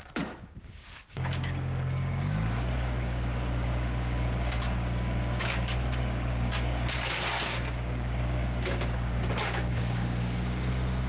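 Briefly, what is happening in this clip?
A few faint clicks.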